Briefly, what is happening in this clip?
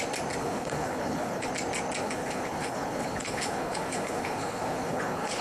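Gray squirrel gnawing on food held in its paws: runs of rapid, sharp, crunchy clicks that come and go in bursts, over a steady background hiss.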